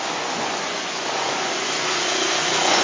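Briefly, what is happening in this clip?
Town street traffic: cars and motorbikes passing in a steady hum, with a couple of brief sharp knocks.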